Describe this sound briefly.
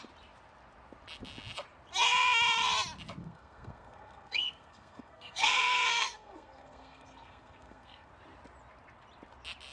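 Goats bleating.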